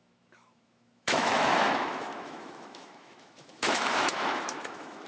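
Three shotgun blasts, about a second and a half to two and a half seconds apart, each ringing out in a long fading echo. The first blast is the loudest. They are shots fired at wild turkeys at close range.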